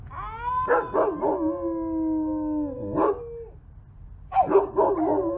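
Dog howling: two long howls, each rising in pitch at the start and then held steady, with a short break about four seconds in.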